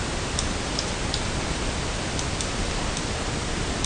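Steady background hiss with a few faint, sharp clicks of a computer mouse as vertices are selected and dragged.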